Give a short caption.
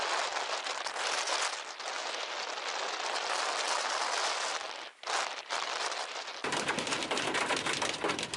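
Storm noise in three parts. First a steady rush of wind and rain.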